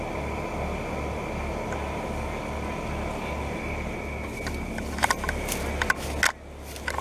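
Outdoor Carrier Comfort series heat pump condenser units running in heat mode: a steady fan and compressor noise with a low throb pulsing about twice a second. The fan motor is what makes them loud. The noise falls away suddenly about six seconds in.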